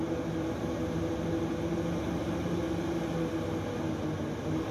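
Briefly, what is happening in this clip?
Hitachi 3600 mining excavator's engine running steadily with a constant hum as it digs and loads.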